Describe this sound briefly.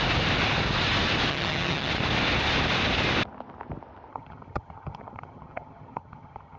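Loud, steady rush of floodwater spray and wind as vehicles drive through deep water over a flooded road.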